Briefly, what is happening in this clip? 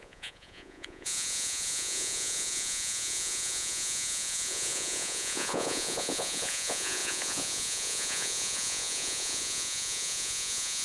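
Motorised LEGO Technic bucket wheel excavator running.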